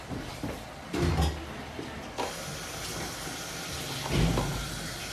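A few soft thumps from a child's feet landing and running on a hard floor, and light knocks of plastic cups being set down into a stack, over a faint steady hiss.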